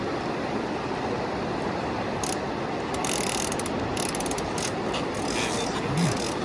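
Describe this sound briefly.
Large conventional fishing reel ratcheting under the load of a hooked white sturgeon.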